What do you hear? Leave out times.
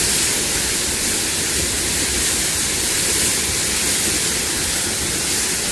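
Steady rushing of a waterfall and river water, an even unbroken roar.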